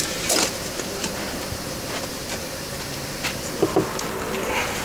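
A few light clicks and taps of food and cookware being handled: several in the first half-second, then a quiet stretch, and two close knocks a little under four seconds in.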